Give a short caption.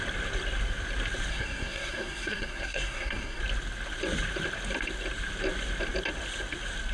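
Water rushing and splashing in the wake of a small sailboat under way, with wind rumbling on the microphone.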